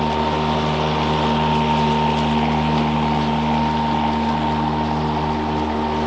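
Toro 60V Flex-Force battery lawn mower's electric motor and blade running steadily while cutting grass in mulching mode: an even hum with a thin whine above it.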